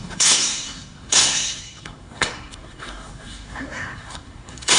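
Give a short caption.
Steel longswords striking blade on blade, each clash ringing briefly with a metallic note.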